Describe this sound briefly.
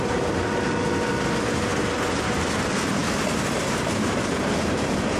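CSX freight train rolling past close by: freight cars, covered hoppers and boxcars, going by on steel wheels in a loud, steady rush of noise with no letup.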